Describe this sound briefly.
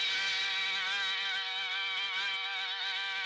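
Push lawn mower's engine running while cutting grass, with the recording sped up so it comes out as a high, buzzing drone like a bee. Its pitch wavers up and down continuously.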